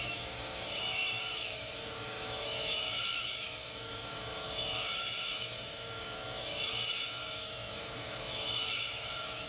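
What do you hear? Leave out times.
DeWalt bench grinder running steadily while a cobalt high-speed steel lathe bit is ground to a 60-degree threading-tool point on its wheel.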